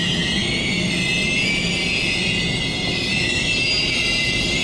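Steel wheels of the Reading & Northern 2102 excursion train squealing against the rails: several high, wavering tones held steadily over the low rumble of the moving train.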